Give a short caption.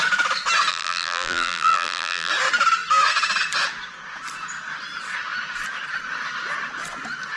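Geese honking.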